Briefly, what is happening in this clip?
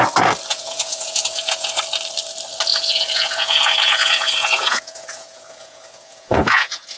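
Eggs knocked against a frying pan and cracked in.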